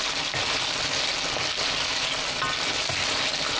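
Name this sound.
frying food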